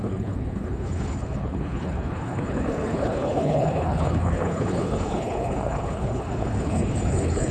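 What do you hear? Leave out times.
A diesel city transit bus approaches and pulls up close with its engine droning. A high whine falls in pitch as it slows to a stop, and there are a couple of short sharp sounds just after it draws alongside.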